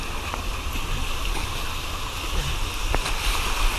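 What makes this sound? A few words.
whitewater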